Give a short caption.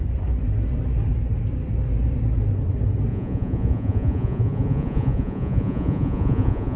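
Mazda MX-5 NB's four-cylinder engine and tyre noise heard from inside the cabin while driving at a steady cruise, a steady drone throughout.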